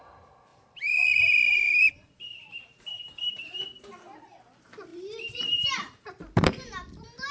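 A whistle blown twice: one loud steady blast of about a second, then a fainter, slightly wavering blast about as long, the kind blown to announce the arrest. Children's voices chatter through the pause, and a sharp knock sounds near the end.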